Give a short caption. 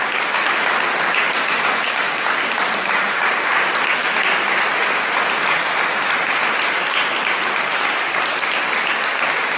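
Audience applauding steadily after an orchestral performance.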